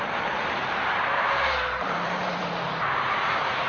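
Street traffic: a steady rush of tyre and engine noise from passing cars, with a low engine hum about halfway through.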